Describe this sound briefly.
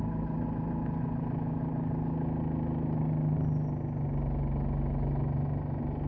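Bus engine and drivetrain running, heard from inside the cabin as a steady low hum with a held whining tone.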